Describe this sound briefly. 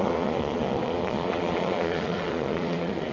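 Several single-cylinder flat track race motorcycles running hard at high revs, their engine notes overlapping.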